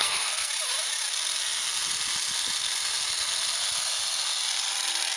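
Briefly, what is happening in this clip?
Vintage battery-operated drinking cat toy's small electric motor and gears whirring steadily as the mechanism works.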